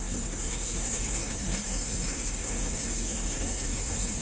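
Steady, high hiss of steam escaping from a closed stainless steel idli steamer pot at a full boil.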